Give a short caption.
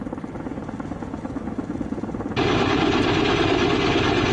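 Kaman K-MAX helicopter's intermeshing twin rotors and turbine engine running.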